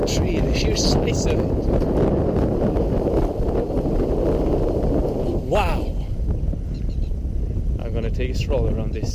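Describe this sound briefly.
Strong wind buffeting the camera microphone: a loud, steady low rumble.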